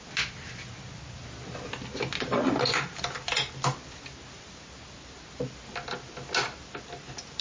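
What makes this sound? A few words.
sewing machine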